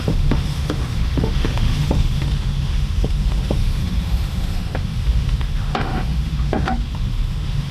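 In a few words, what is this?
stir-frying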